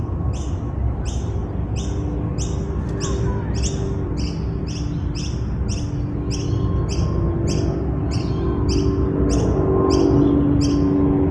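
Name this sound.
jet airliner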